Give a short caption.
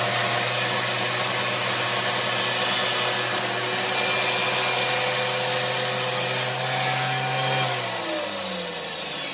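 Table saw running and crosscutting a maple and mahogany strip panel on a sled: a steady motor hum under the hiss of the blade in the wood.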